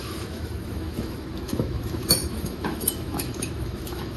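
Light clicks and taps of hand tools being handled and taken out of a tool bag, a sharper click at the very start, over a steady low background rumble.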